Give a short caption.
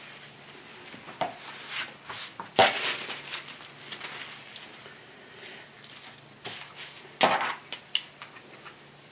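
Cotton fabric and a paper pattern piece being handled on a cutting mat: scattered rustles and a few sharper noisy bursts.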